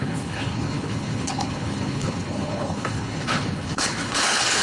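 A few faint clicks, then about four seconds in a Brother inkjet printer starts printing, its paper feed running loudly for under a second.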